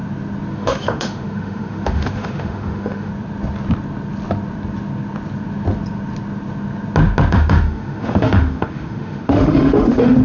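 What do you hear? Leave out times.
A metal spoon scraping and clinking in a plastic food container as crumbled falafel and salad are mixed.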